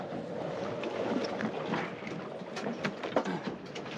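Boat-deck ambience of wind and water with handling noise, then a couple of sharp thumps near the end as an amberjack is laid into the deck fish box.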